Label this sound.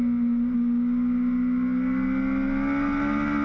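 motorcycle engine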